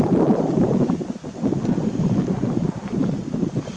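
Wind buffeting the camera's microphone: an uneven low rumble that rises and falls in gusts.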